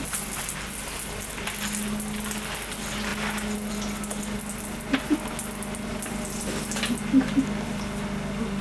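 Steady crackly background hiss with a low, even hum, and a few faint short sounds about five and seven seconds in.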